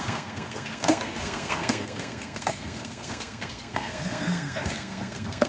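Scattered light clicks and knocks, roughly one a second, over faint murmuring voices and room noise.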